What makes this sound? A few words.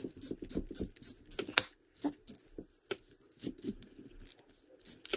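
fishing reel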